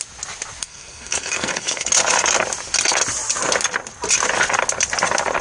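Wood fire crackling with scattered sharp pops under a pan of land snails. From about one and a half seconds in, the snail shells scrape and rattle in the pan as they are stirred.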